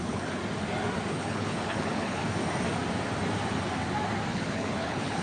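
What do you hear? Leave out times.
Monorail train running along its track: a steady rushing rail noise that slowly grows louder.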